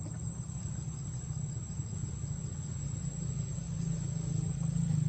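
Steady low engine hum, like a motor vehicle running nearby, growing louder near the end, over a constant high-pitched insect drone.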